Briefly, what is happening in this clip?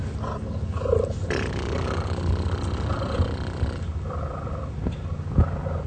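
Cheetah purring, a steady low rumbling purr, while being scratched through a chain-link fence; a single sharp knock late on.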